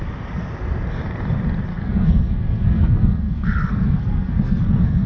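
Wind buffeting the microphone of a camera mounted on a Slingshot reverse-bungee capsule as the capsule swings and bounces on its cords. The low rumble grows louder about halfway through, and a brief higher squeak comes about three and a half seconds in.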